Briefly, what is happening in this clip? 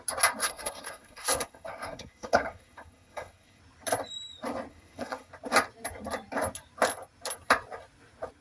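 Irregular small metallic clicks and scrapes as the threaded nut of a braided stainless faucet hose is turned by hand onto a shut-off valve, with a plastic hose wrench knocking against the fitting.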